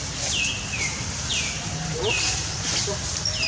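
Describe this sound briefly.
A bird calling in the background.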